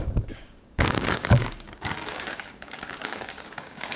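Plastic bag of shredded mozzarella crinkling as it is handled. It starts suddenly about a second in and crackles on irregularly after that.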